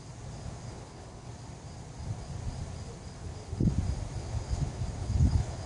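Crickets chirping in a faint, high, evenly pulsing trill over a low rumble, with a sharp low thump about three and a half seconds in and a softer one a little later.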